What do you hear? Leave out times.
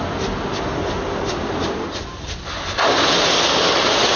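Narrow gauge passenger coaches rolling with faint clicks from the rail joints.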